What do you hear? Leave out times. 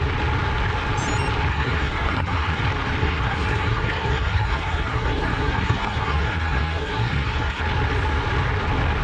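Wind rushing over the microphone of a moving bicycle, with the crunch and rumble of tyres rolling on a gravel road and a steady hum underneath.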